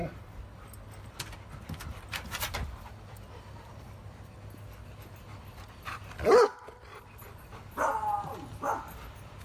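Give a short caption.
Dog barks.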